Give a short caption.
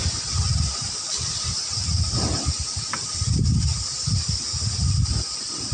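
A steady high-pitched insect chorus runs throughout. Irregular low, muffled rumbles come and go through it.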